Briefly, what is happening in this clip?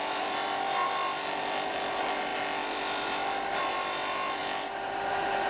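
A woodworking power tool running and working into wood, a steady loud rasping noise with a motor whine, briefly easing off a few times.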